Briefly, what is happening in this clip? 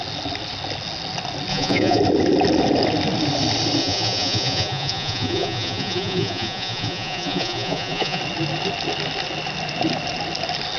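Underwater ambience.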